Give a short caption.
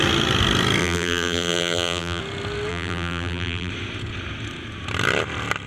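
Motorcycle engine accelerating from the riding bike, its pitch rising through the gears over rushing wind noise.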